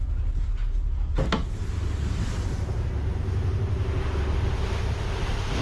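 Wind buffeting the microphone and choppy sea rushing past a tugboat on its open deck in rough weather, over a steady low rumble. A sharp clunk comes about one and a half seconds in, as the wheelhouse door is opened, and the wind and water noise then grows fuller.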